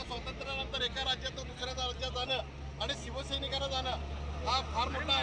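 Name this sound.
speech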